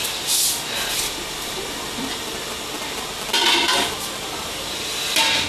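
Metal cooking pot clanking on a stove: a soft knock, then a clattering knock about halfway through and a sharp ringing clank about a second and a half later.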